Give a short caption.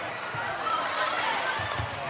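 Volleyball match play in an echoing gym: many voices chattering and calling out, sneakers squeaking on the court floor again and again, and the ball being struck and bouncing now and then.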